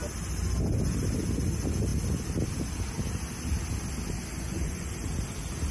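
Wind buffeting the microphone in a low, gusty rumble, with the strongest gust about a second in and smaller ones around two seconds.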